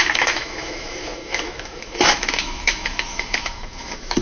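Razor blade cutting through brown paper backing along a frame's edge, with faint crinkles and ticks of the paper and one sharper snap about two seconds in.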